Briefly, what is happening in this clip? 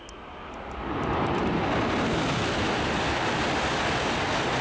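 JR East E5 series Shinkansen passing through a station at speed without stopping.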